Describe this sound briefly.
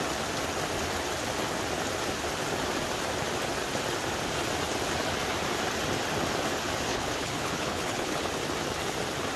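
Heavy rain pouring down in a steady downpour, an even hiss with no let-up.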